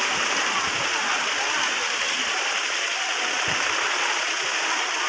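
Steady babble of a large crowd, many voices talking at once, with no single voice standing out.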